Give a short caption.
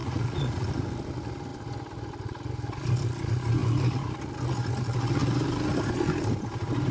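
Royal Enfield Himalayan's 411 cc single-cylinder engine running under way on a rough dirt track, with wind and chassis clatter.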